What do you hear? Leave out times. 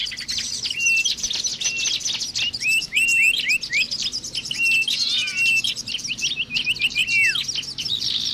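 Bird-lure (pikat) recording of many small songbirds chirping and trilling at once: a dense, high-pitched chorus of fast chirps, sweeping notes and rapid trills, with one short call repeated over and over underneath.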